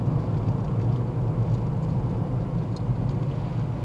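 Steady cabin noise of a small Ford Fiesta hatchback driving along: a constant low engine and road rumble.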